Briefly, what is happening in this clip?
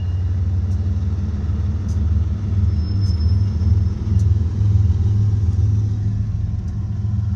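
BNSF diesel freight locomotive passing with its engine rumbling low.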